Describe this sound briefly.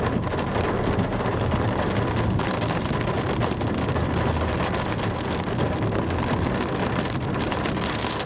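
Steady rain pattering on a moving car's windscreen and body, heard from inside the cabin, with road and tyre noise beneath.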